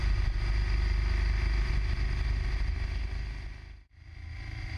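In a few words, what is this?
motorcycle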